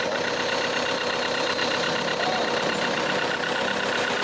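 An engine idling steadily, with a fast, even pulse in its note.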